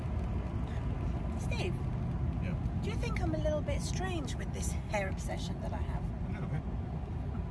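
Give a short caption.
Road noise inside a moving car's cabin: a steady low rumble of engine and tyres.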